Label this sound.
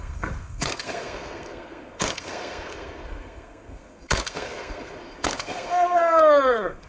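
shotgun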